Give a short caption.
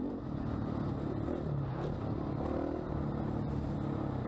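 KTM 500 EXC single-cylinder four-stroke enduro engine running as the bike is ridden along a dirt trail. The engine note rises and falls with the throttle, and there are occasional knocks from the bike over the ground.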